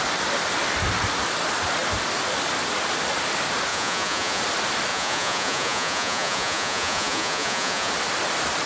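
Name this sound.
waterfall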